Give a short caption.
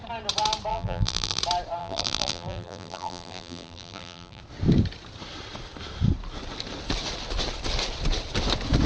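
Airsoft gunfire.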